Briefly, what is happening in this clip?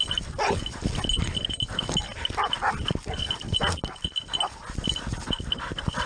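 Hunting hound panting and scuffling through undergrowth as it bites and holds a wild boar, with a steady bell-like high ringing pulsing over the commotion.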